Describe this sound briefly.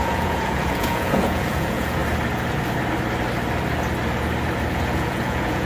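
Steady hum of running aquarium filters and pumps, with water trickling and splashing.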